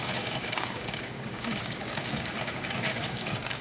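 Soda fountain ice dispenser running with a mechanical hum while ice cubes clatter into a paper cup. Near the end, soda starts pouring from a fountain spout over the ice.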